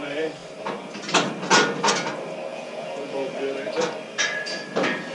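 Muffled voices in the background, too indistinct to make out, with several sharp knocks and clatters between them and a short high squeak near the end.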